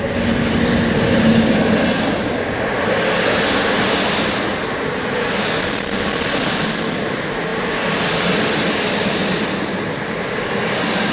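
A passenger train hauled by a PKP EP07 electric locomotive passing close by at speed: loud, steady rushing noise of the coaches' wheels on the rails, with a thin high-pitched whine from about five and a half to nine and a half seconds in.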